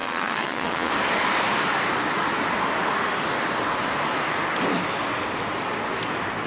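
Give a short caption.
Mountain bike in motion on a trail: a steady rush of wind and tyre noise.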